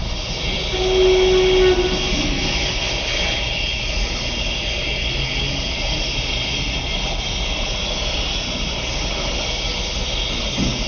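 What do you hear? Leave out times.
Railroad train sound: a steady hiss.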